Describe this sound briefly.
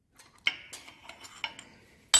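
Steel dimple die pieces and a thin steel sheet being handled on a steel press plate.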